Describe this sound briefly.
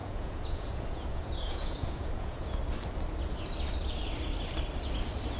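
Small birds chirping in short gliding phrases several times, with scattered rustles and clicks as a heavy cloth sheet is unfolded and handled.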